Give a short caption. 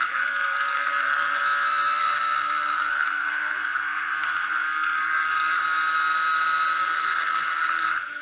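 Radical SR8's V8 engine heard from the cockpit at high revs under full throttle. Its pitch climbs and steps down abruptly at several gear changes.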